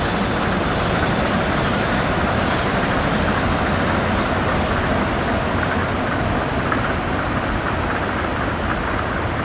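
Tokyo Monorail train running past on its elevated straddle-beam guideway: a steady rumble of rubber tyres and motors over city traffic noise, easing slightly near the end as it moves away.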